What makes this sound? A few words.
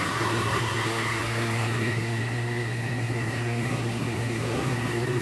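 truck engine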